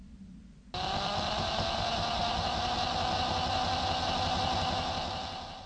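Power drill boring out the end of a steel tube held in a vise, starting abruptly about half a second in and running steadily with a slightly rising tone, then winding down near the end.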